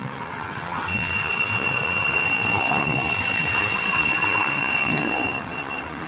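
Handheld breathalyser sounding one steady high-pitched tone for about four and a half seconds while a long breath is blown into its mouthpiece, the tone running as the breath sample is taken. It starts about half a second in and stops just before the end, with street traffic behind.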